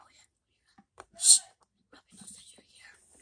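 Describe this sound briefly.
A child whispering softly.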